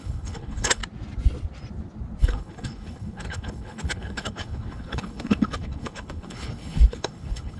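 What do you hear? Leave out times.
Small #8 machine screws and nut inserts clinking as they are handled, with scattered clicks, light knocks and scrapes from a screwdriver driving them to fasten stepper motor driver modules to the base.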